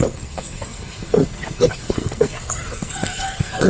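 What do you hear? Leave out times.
Piglets grunting in short calls, one after another.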